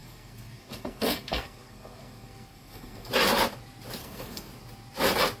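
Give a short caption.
Parts and wiring being handled on a workbench: a string of short knocks and rustles.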